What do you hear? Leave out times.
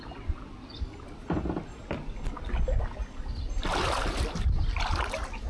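Kayak paddling on a river.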